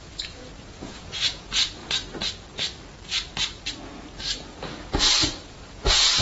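A stack of old cardboard trading cards being handled and slid against each other: a run of short, soft rubbing sounds, then two louder brushing sounds about four and a half and five and a half seconds in.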